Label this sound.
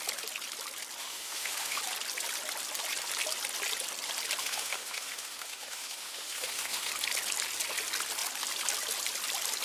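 water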